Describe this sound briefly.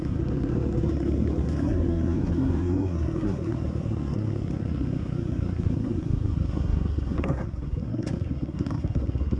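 Dirt bike engine running hard over rough rocky trail, the revs rising and falling as the throttle is worked, with a few sharp knocks and clatters from the bike striking rocks.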